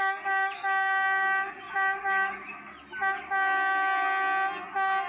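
Indian Railways electric locomotive horn sounding in a string of short toots and longer held blasts on one steady pitch, as an express approaches through the station.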